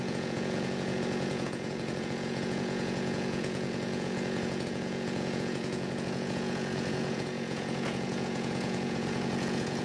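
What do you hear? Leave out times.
Small two-stroke grass-trimmer engine running steadily at a fast idle.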